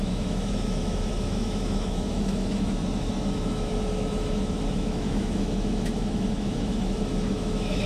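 Steady airliner cabin noise heard in the lavatory: a constant low rush of engine and ventilation air with a faint steady tone over it. A voice briefly near the end.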